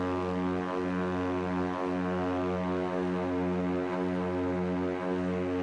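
Twin piston engines and propellers of a Britten-Norman BN-2 Islander at takeoff power, heard from inside the cabin as the aircraft leaves the runway and climbs. It is a loud, steady drone with a slow pulsing beat about once a second.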